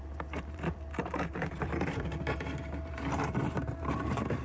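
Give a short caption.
Small Sany excavator's diesel engine running with a steady hum while its bucket digs into leaf-covered ground.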